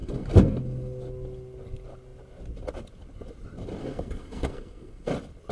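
A single knock about half a second in, then a steady low hum for about two seconds, followed by scattered short crunching steps on packed snow.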